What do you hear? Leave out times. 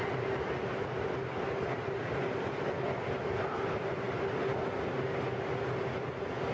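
Bombardier R142 subway train standing at the platform, its onboard equipment humming steadily with a constant mid-pitched tone over a rumbling noise.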